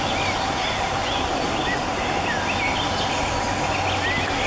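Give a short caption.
Many short bird chirps and calls over a steady background hiss.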